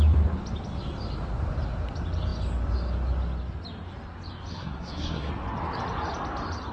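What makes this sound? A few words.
bird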